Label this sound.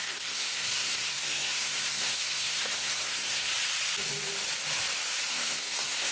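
frying fish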